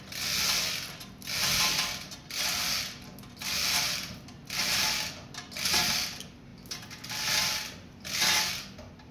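Hand-operated chain hoist ratcheting in regular strokes, about one a second, as it lifts a gearbox's gear shaft assembly out of the casing.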